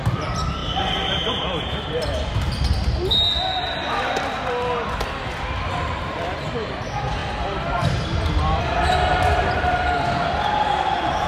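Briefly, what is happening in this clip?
Indoor volleyball rally: the ball being struck, sneakers squeaking on the wooden court in short high squeals, and players calling out, all echoing in a large sports hall.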